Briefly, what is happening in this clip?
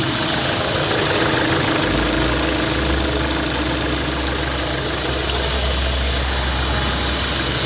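Holden Cruze 1.8-litre Ecotec four-cylinder petrol engine idling steadily.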